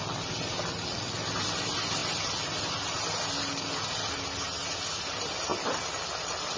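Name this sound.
frying food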